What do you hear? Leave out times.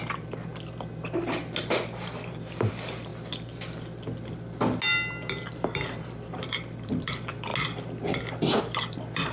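Close-up chewing and mouth sounds of a man eating baked macaroni, with a fork clinking and scraping on the plate.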